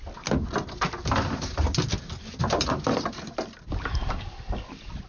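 Irregular rustling, knocking and clattering as a tangled fishing line and its rig are pulled about and picked apart by hand in a small boat.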